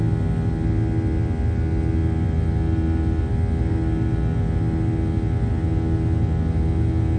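Boeing 737-800's twin CFM56-7B engines at climb-out thrust, heard inside the cabin over the wing: a loud steady drone with several held tones, one of them swelling and fading about once a second.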